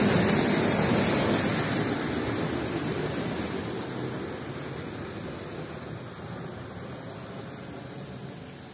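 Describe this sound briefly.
Rainwater runoff gushing under strong pressure from a drain pipe into a concrete channel and churning there, a steady rushing of water.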